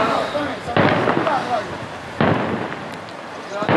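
Daytime fireworks display: four loud aerial shell bursts, roughly a second apart, each followed by a fading echo.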